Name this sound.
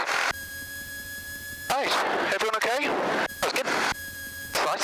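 aircraft engine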